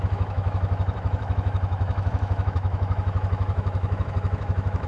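Vehicle engine idling, a steady, evenly pulsing low throb.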